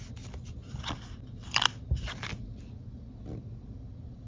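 Sheets of plastic sticker and holographic film being handled and stickers peeled: a few separate crinkles and crackles, the loudest just under two seconds in.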